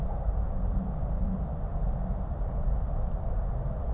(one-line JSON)
{"title": "Berlin, NSG Bucher Forst - Bogensee, forest pond ambience", "date": "2021-02-28 23:30:00", "description": "(remote microphone: AOM5024/ IQAudio/ RasPi Zero/ LTE modem)", "latitude": "52.64", "longitude": "13.47", "altitude": "54", "timezone": "Europe/Berlin"}